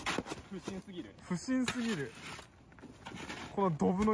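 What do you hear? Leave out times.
Men's loud voices over a shovel chopping and scraping into a pile of hard, icy snow, with several sharp knocks as the blade strikes frozen chunks.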